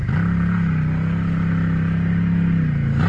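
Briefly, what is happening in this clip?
ATV engine running and revving up and down as it drives through shallow water.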